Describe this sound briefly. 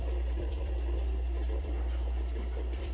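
Solis Barista Perfetta espresso machine's pump buzzing steadily with a low hum and a light rattle, pushing water through the group head.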